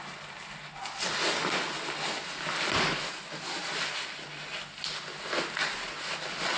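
Textile motorcycle jacket rustling as it is put on and its arms adjusted, with a few sharp clicks, the loudest about three seconds in.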